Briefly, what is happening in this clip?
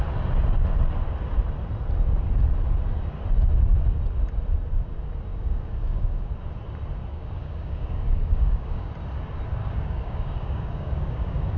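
Jet engines of a taxiing rear-engined business jet running at low power: a steady rush with a faint whine and an uneven low rumble beneath.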